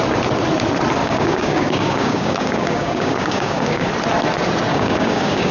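Footsteps on a hard, polished stone floor, a run of sharp irregular clicks, over a low murmur of voices in a large hall.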